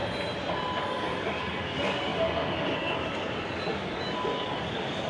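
A running escalator gives a steady mechanical rumble with a faint high whine, heard while riding on it.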